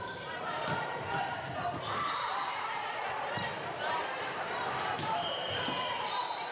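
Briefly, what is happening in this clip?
Live sound of an indoor volleyball rally in a gym: players and spectators calling and shouting over one another, with sharp smacks of the ball being struck, all echoing in the hall.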